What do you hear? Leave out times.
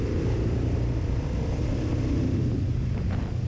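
Motorcycle engine running as the bike rides along at road speed, its pitch rising and falling with the throttle and gear changes, over a steady low hum and rushing noise.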